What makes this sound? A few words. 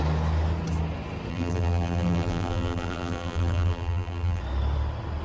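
truck air horn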